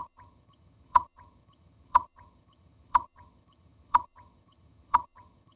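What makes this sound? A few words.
water drop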